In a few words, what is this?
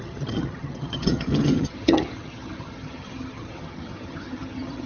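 knocks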